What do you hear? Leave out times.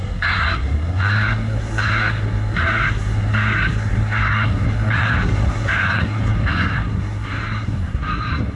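JCB 3-tonne site dumper's diesel engine running as it drives off loaded with spoil.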